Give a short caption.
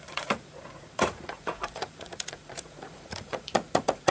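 Lego bricks and plates being pulled off a model and set down: irregular sharp plastic clicks and clatters, some in quick clusters.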